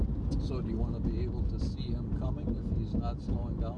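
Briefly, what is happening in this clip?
Car interior noise while driving: a steady low engine and road rumble heard from inside the cabin.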